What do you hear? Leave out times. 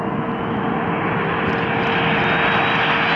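Scaled Composites Model 401's single Pratt & Whitney JT15D-5D turbofan at takeoff power, a loud jet roar with a whine that falls in pitch as the aircraft passes.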